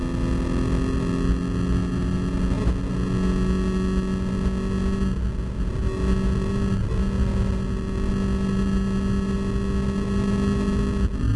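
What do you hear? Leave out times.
Volkswagen Scirocco Cup race car's engine heard from inside the cabin at speed, holding steady revs under a heavy layer of road and wind noise, on poor-quality sound.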